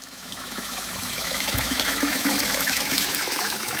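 Water trickling steadily, fading in over about the first second.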